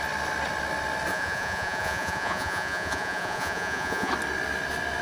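Jack-plane slot-clearing machine running steadily with a high whine, just after being switched on, with a few faint clicks from its mechanism.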